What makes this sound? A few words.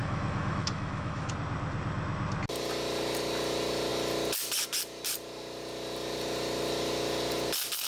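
power ratchet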